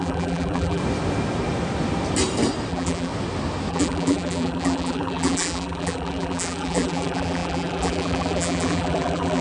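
Double-deck Casaralta passenger coaches rolling slowly past as the train pulls out, with a steady rumble of wheels on rail and irregular sharp clicks and knocks from the wheels and couplings.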